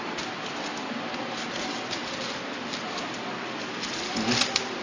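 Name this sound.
hot stamping machine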